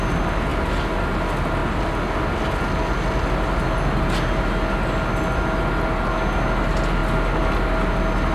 cologne, deutz, station, conveyer belt
sound of a conveyer belt parallel to the stairs that lead to the rail tracks
soundmap d - social ambiences and topographic field recordings